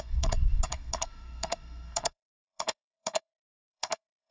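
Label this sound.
computer mouse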